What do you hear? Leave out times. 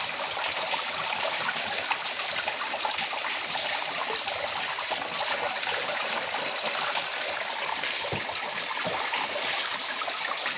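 Water running steadily from a pipe into a basin of water, a continuous trickle and splash.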